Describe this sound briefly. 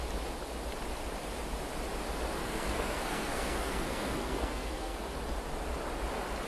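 Underwater water noise through a submerged action-camera housing.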